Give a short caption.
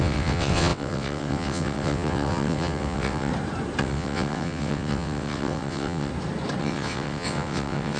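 Taipingshan forest railway's small narrow-gauge tourist train (bong-bong car) running along the track.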